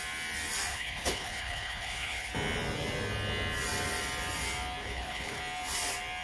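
Cordless battery-powered pet hair clippers running with a steady buzz while clipping a small dog's coat.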